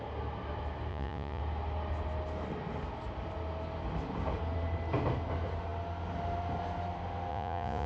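JR E217 series electric train heard from inside the car, running and gathering speed: the traction motor whine climbs slowly in pitch over a steady rumble of wheels on rail. There is a single knock about four and a half seconds in.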